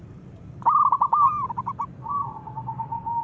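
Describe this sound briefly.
Zebra dove (perkutut) cooing.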